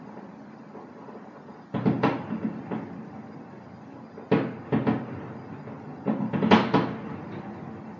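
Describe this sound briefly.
Distant fireworks shells bursting.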